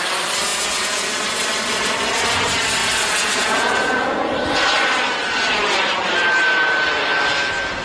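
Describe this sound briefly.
Radio-controlled model jet's small turbine engine whining steadily in flight, the high whine drifting a little in pitch.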